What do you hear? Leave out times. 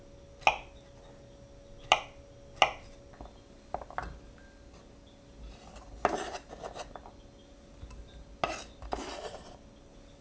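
A kitchen knife chops soft candied chestnuts on a wooden cutting board, giving six or so separate sharp knocks.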